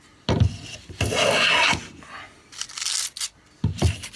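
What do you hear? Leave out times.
Record 0311 shoulder plane with a freshly sharpened iron taking shavings along a rebate in a wooden board. It makes repeated short cutting strokes.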